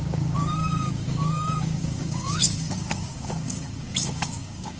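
Infant long-tailed macaque calling in distress: two short whimpering coos, then two shrill cries that sweep sharply upward, the second about four seconds in as its mother holds it by the tail. A low steady hum runs underneath and fades.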